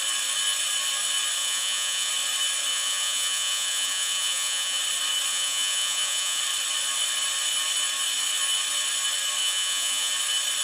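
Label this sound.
doorbell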